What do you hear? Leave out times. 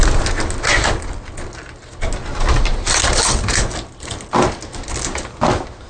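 Trading-card pack being handled and opened by hand: scattered crinkles and sharp clicks of plastic wrap and card packaging, several of them spread out with short quiet gaps.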